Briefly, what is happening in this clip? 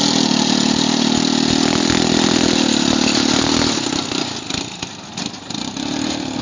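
Small engine of a homemade mini tractor running steadily while it pulls a loaded trolley.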